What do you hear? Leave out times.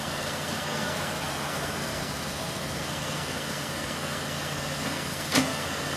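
Truck engine idling steadily under a truck-mounted tree spade.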